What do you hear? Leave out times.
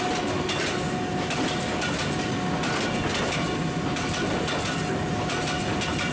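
Freight train of tank wagons passing at speed close by: a loud, steady rumble with the clickety-clack of wheels over the rail joints.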